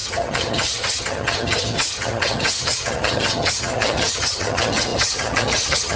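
1924 Waterloo Boy stationary engine catching after being turned over by its flywheel, then running with an even, rhythmic beat of knocks.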